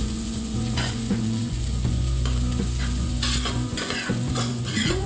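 Steel ladle scraping grated coconut off a steel plate into a hot pan of coconut pieces fried in coconut oil: irregular metal scrapes and knocks over a light sizzle.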